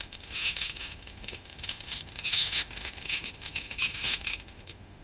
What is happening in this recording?
keys jingling
bunch of 14 old keys being drawn and jingling, recorded on Zoom H2
metal, clank, jingling, clink, keys, clatter